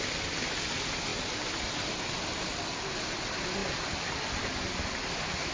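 Small waterfall pouring in thin streams over a rock ledge and splashing onto the rock below: a steady, even hiss of falling water.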